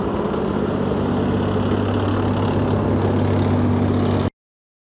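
Heavy engine of an armoured military vehicle running steadily as it drives, a low even engine note that grows slightly louder and then cuts off suddenly.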